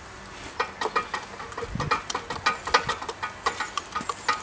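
A quick run of light clicks and clinks, each with a brief ringing note, as small plastic paint pots and a paintbrush are knocked together on an easel tray. There is a single low thump about two seconds in.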